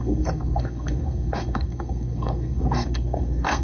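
Newborn Nigerian Dwarf goat kid sucking milk from a bottle nipple: irregular quick wet smacks and clicks as it drinks greedily.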